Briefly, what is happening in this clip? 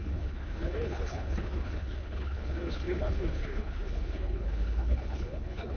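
Steady low rumble of a vehicle driving along.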